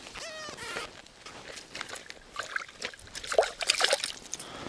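Water sloshing and dripping in an ice-fishing hole as a hooked perch is hauled out, with irregular clicks and knocks of handling, loudest a little before the end.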